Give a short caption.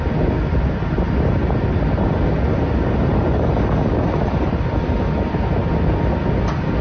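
Workboat's engine and hydraulic deck crane running with a steady low hum while the crane lowers a life-raft canister.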